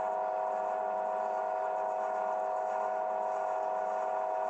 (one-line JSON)
{"title": "Tallinn, Baltijaam parking meter - Tallinn, Baltijaam parking meter (recorded w/ kessu karu)", "date": "2011-04-23 15:40:00", "description": "hidden sounds, internal noises of a parking meter outside Tallinns main train station.", "latitude": "59.44", "longitude": "24.74", "timezone": "Europe/Tallinn"}